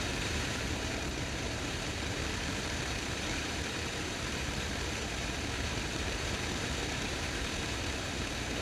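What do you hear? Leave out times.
Motorcycle under way.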